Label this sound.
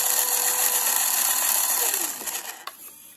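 electric motor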